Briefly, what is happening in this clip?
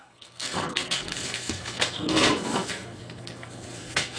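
A two-month-old Dogue de Bordeaux (French mastiff) puppy barking at a toy.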